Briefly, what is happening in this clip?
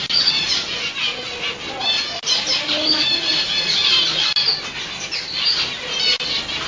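A flock of zebra finches calling together: a dense, continuous chorus of many short, repeated calls overlapping one another.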